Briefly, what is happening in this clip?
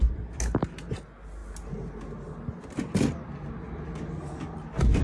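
Irregular knocks, bumps and rustling from a phone being carried and handled around a room.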